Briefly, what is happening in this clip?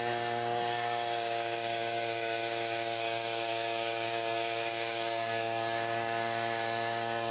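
Small homemade outboard motor's engine running steadily under way, pushing an inflatable boat.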